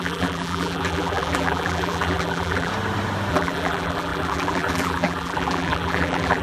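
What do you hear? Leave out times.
IHI 45J mini excavator's diesel engine running steadily.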